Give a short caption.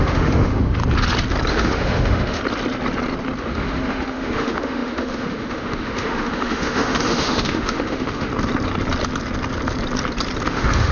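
Mountain bike rattling over a rough stony trail, its tyres crunching on loose rock. Gusts of wind buffet the camera microphone several times.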